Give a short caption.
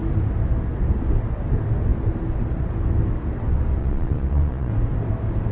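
Car driving along a road: a steady low rumble of tyres and engine, with a faint hum that comes and goes.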